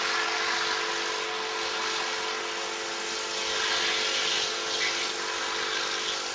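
Pressure washer spraying a high-pressure water jet against a stone column, a steady hiss over the hum of its pump. It starts abruptly and cuts off shortly before the end.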